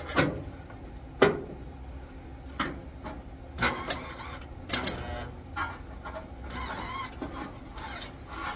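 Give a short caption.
Scattered knocks, clanks and scraping from hand work on metal.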